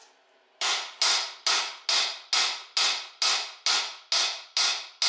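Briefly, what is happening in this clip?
Hammer striking an aluminum bearing driver, tapping a pinion bearing race down into a GM 8.2-inch 10-bolt rear axle housing.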